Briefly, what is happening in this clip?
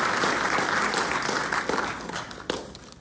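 Audience applauding.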